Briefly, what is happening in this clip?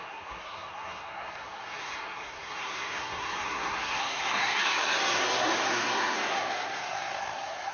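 ASP 400 radial engine of a large radio-controlled F4U Corsair model running in flight.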